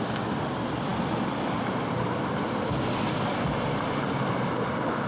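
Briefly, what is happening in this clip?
Road traffic: cars driving across the railroad grade crossing, a steady rush of engine and tyre noise.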